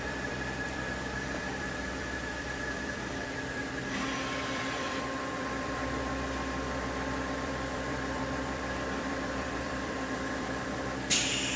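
Matsuura MC-800VFDC twin-spindle CNC vertical machining center running between operations while its tilting rotary tables swing back level. It gives a steady hum with high whining tones, and a new steady whine sets in about four seconds in. Near the end a sudden loud hiss starts.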